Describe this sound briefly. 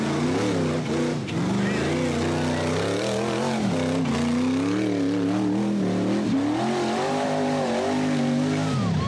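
Rock bouncer buggy's LS V8 engine revving hard again and again, the pitch rising and falling as the throttle is worked on a steep rocky climb.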